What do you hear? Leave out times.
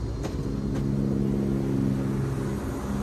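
Northern diesel multiple unit's underfloor engines under power as the train pulls out of the platform.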